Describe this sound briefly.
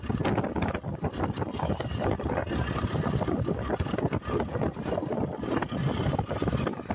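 A small vehicle engine running at road speed in an open-sided vehicle, with wind rushing and buffeting the microphone.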